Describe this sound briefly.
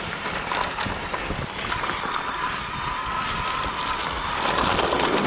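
Mountain bike ridden over a dirt and gravel trail: tyres crunching and the bike rattling over the ground, with wind buffeting the camera microphone and a faint steady whine underneath.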